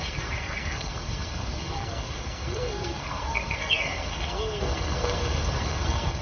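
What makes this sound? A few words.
dove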